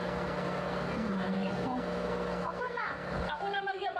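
A small motor running with a steady hum and a constant low tone. Voices are heard over it in the second half.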